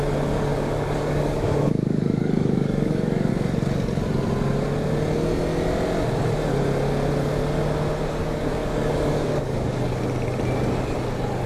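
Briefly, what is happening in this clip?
Yamaha YZF-R3's parallel-twin engine running under way, its pitch climbing as it accelerates and dropping at each gear change, over a steady rush of wind and road noise.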